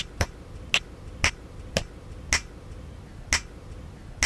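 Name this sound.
clicks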